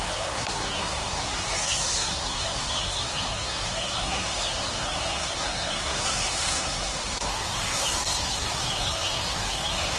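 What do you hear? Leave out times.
Birds chirping, many short twittering notes over a faint low outdoor rumble.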